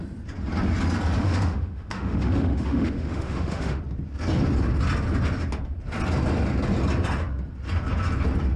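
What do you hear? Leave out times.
Heavy old top-loading washing machine being wrestled and slid into a van: its sheet-metal cabinet scrapes and knocks, several sharp knocks among steady scraping.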